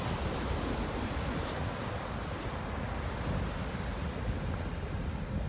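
Ocean surf washing onto a sandy beach: a steady, even hiss of breaking waves.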